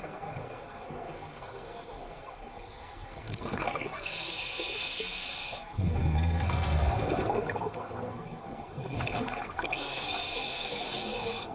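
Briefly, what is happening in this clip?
A scuba diver breathing through a regulator, heard underwater.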